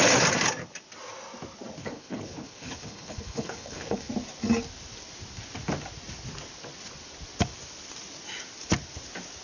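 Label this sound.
stone slab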